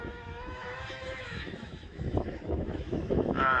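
Racing engine of an F600-class autograss car running at high revs, a steady, slightly rising whine for the first second and a half. After that it is mostly low rumbling and wind buffeting the microphone.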